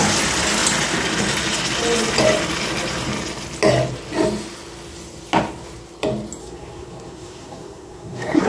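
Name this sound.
sizzling pan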